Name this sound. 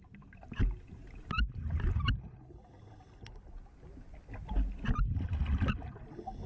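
bubbles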